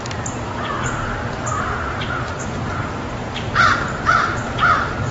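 Crows cawing: a run of fainter calls, then three loud, harsh caws about half a second apart near the end.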